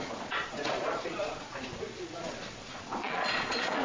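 Indistinct chatter of several people working at tables, with knocks and clatter of junk being handled. There is a sharp knock at the start and another about half a second in, and a louder run of clatter about three seconds in.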